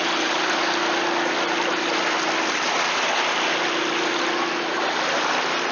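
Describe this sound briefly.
Small waves lapping and washing on a sandy shore, a steady rushing wash with a few brief swells, over a faint steady low hum.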